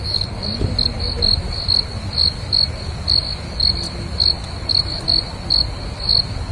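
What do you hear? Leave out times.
Cricket chirping steadily.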